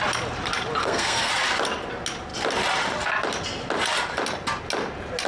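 Hammers knocking out brick and plaster during demolition: an irregular run of sharp knocks, about two or three a second, over a haze of rubble noise.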